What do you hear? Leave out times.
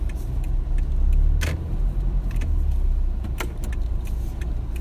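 Steady low rumble of a car cabin while the car creeps along in slow traffic.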